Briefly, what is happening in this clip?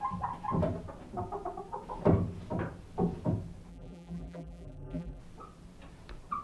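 Young hens on their roost perches making soft, sleepy bedtime cooing and murmuring calls in short runs.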